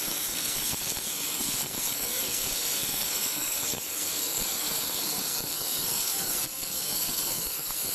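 MIG welding arc from an inverter welder running at about 105 amps and 19 volts, crackling steadily, with brief dips in level twice.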